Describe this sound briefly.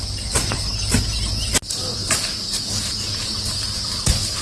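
Crickets chirring steadily at a high pitch.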